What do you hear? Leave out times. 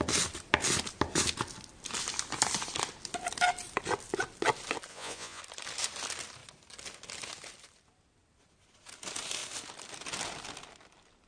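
A knife scraping curls off a bar of dark chocolate in quick repeated strokes.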